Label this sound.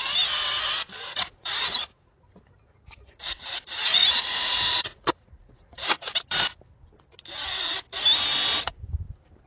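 power drill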